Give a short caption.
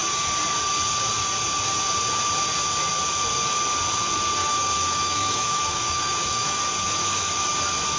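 Bolt Buster II handheld induction heater running a heat cycle on a seized, rusted-on nut.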